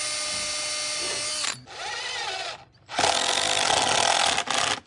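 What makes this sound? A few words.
drill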